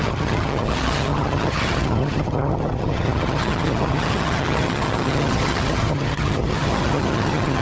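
Surf washing and foaming around the feet in shallow water, with strong wind buffeting the microphone: a loud, steady rush of noise.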